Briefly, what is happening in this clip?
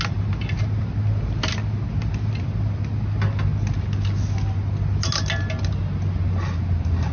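Scattered light clinks and taps of small hard objects over a steady low hum.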